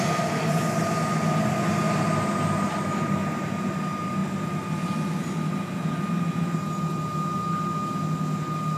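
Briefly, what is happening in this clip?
Comeng electric suburban train running through the underground City Loop, heard from inside the carriage.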